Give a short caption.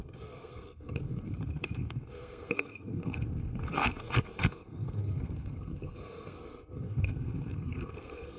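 A scuba diver's regulator breathing underwater, heard from the underwater camera: exhaled bubbles rumble out in repeated bursts over a steady low rush of water.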